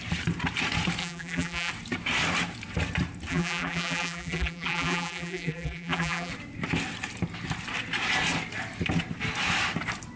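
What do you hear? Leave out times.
Bare hands tossing and squeezing raw seasoned chicken pieces in a plastic bowl.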